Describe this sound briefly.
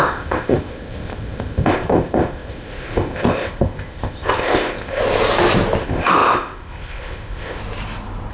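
A ceramic plate and bowl being knocked and set down on a table, several sharp clinks and knocks, with a rustle of hands in panko breadcrumbs in between and after.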